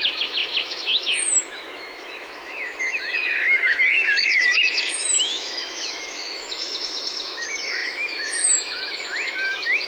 Route de la Tuilerie, Massignieu-de-Rives, France - chien en laisse au loin et oiseaux de printemps.
chien en laisse au loin et oiseaux de printemps.
Tascam DAP-1 Micro Télingua, Samplitude 5.1
21 April 1998, 10:00